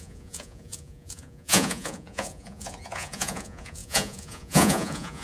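Clicks and knocks from a student-built chain-reaction machine running through its sequence, with three louder clattering knocks. The sound cuts off suddenly near the end.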